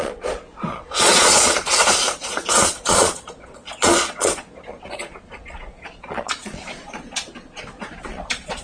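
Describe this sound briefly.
Close-up eating sounds: thick ramen noodles in spicy broth slurped in several long wet draws, with chewing and small clicks between them.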